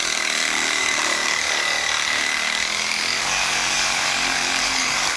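Handheld cordless power saw running steadily as it cuts through a white PVC pipe, with a constant high motor whine; it stops shortly before the end.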